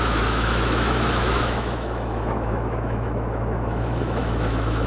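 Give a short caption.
Muddy stream water rushing steadily through a beaver dam as it is being pulled apart, a loud even rush with a deep rumble underneath.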